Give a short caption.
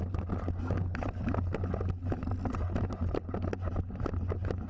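Mountain bike ridden down a dirt singletrack, heard from a camera riding on the bike: a steady low rumble of tyres and wind on the microphone, with continual rattles and clicks from the bike over rough ground.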